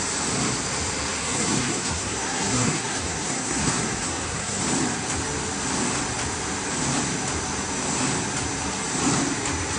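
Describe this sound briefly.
QZ1300-2 paper sheet-cutting machine running steadily.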